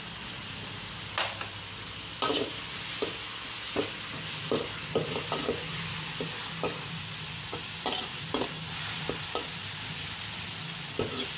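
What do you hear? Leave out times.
Shallots, garlic and red chili sizzling in hot oil in a steel wok, the spice base being sautéed until fragrant. A metal spatula stirs them, scraping and clanking against the wok at irregular moments over the steady sizzle.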